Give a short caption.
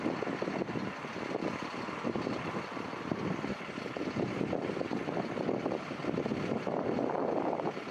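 Air ambulance helicopter in flight just after takeoff: a steady noise of its rotors and turbine engines.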